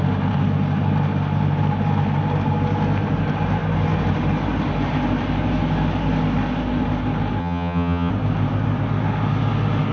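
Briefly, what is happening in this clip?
Audi A6 4.2's V8 engine idling steadily, a low even exhaust note with no revving.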